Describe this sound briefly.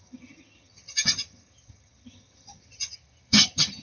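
Small livestock bleating off and on, a few separate quavering calls.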